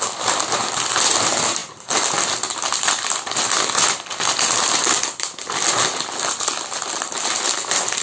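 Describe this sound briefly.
Crinkling and rustling of plastic packaging and cloth as folded garments are handled.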